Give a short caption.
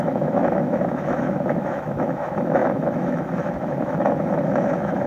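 Steady rushing wind noise standing in for a tornado, with no pauses or changes in strength.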